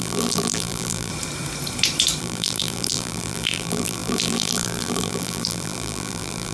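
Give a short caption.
A thin stream of water runs from a bathroom faucet into the sink.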